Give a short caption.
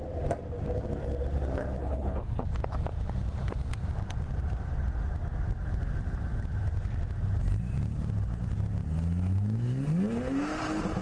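Several modified cars accelerating away one after another, each engine revving up in a rising note as it pulls off.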